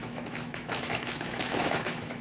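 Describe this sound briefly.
Plastic snack bag of Aircorn corn puffs crinkling and rustling as it is handled and opened: a dense, irregular run of crackles.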